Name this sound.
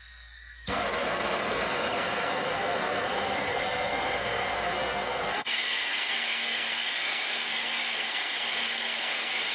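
gas torch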